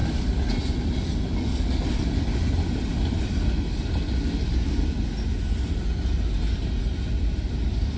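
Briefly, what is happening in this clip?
A Union Pacific manifest freight train's cars rolling past: a steady rumble of steel wheels on rail.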